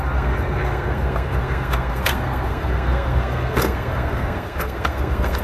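Hands working on parts in a car's engine bay: a few light, sharp clicks and knocks over a steady low rumble.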